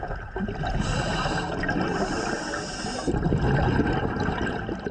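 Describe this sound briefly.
Scuba regulator exhaust bubbles heard underwater.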